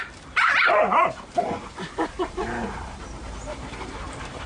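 Dogs barking and yipping at play, with a loud run of pitched, wavering yips and barks about half a second in, then shorter yips that thin out before the second half.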